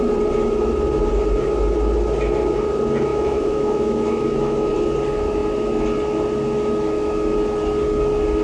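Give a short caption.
Cruse CS ST RD 185 planetary scanner running during a scan: a steady machine hum with a held mid-pitched tone and a fainter low tone that comes and goes.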